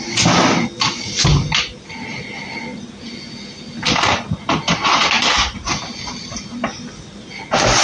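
Kitchen items being handled at the sink: several light knocks and clatters in short clusters, with one dull thump about a second in.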